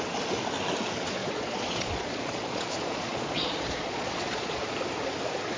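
Shallow stream running over rocks: a steady rush of water, with a few faint small knocks.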